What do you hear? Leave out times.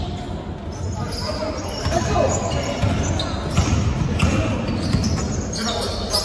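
A basketball bouncing on a wooden gym floor during play, echoing in a large hall, with indistinct calls from players.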